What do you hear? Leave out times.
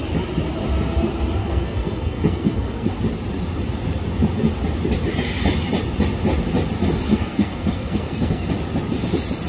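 Korail 311000-series electric multiple unit running through the station: a steady rumble of wheels on the rails.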